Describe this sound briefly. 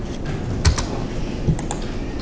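Computer keyboard and mouse clicks, scattered single taps.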